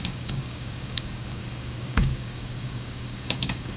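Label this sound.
computer keyboard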